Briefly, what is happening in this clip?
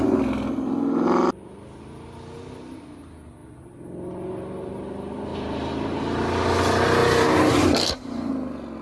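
Ford Mustang GT 5.0 V8 with an MBRP cat-back exhaust making several low-rev drive-bys cut one after another. Each pass swells as the car nears, with the exhaust note shifting in pitch, and some end in an abrupt cut.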